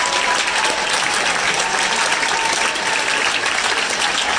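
Theatre audience applauding, a dense steady clapping, with long high held calls from the crowd ringing above it.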